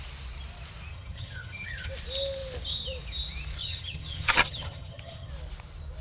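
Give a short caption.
Outdoor animal chorus: many short, low calls that rise and fall, repeated over and over, with rows of quick high chirps above them.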